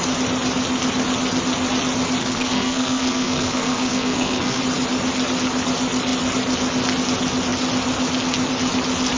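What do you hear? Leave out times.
Steady, even rain with a single low tone held beneath it: a binaural-beat tone.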